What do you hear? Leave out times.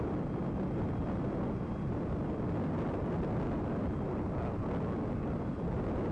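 Wind buffeting the microphone over the steady drone of a Gen 1 Kawasaki KLR650's single-cylinder engine and Supertrapp exhaust, cruising at highway speed.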